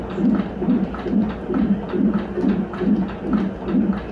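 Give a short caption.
Fetal heart monitor's Doppler speaker playing the baby's heartbeat.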